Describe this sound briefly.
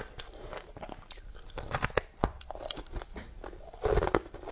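Crunching bites and chewing of a frozen sweet ice bar coated in green powder: dense crackly crunches throughout.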